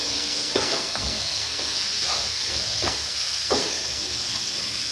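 Chopped onions and freshly added ground spices sizzling steadily in hot oil in a frying pan while a wooden spatula stirs them, scraping the pan a few times. This is the frying of the spice masala for a potato samosa filling.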